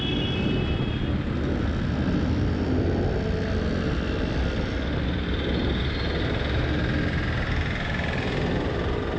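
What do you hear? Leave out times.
Motorcycle riding in city traffic: its engine running steadily, with the engines of surrounding scooters, autorickshaws and cars.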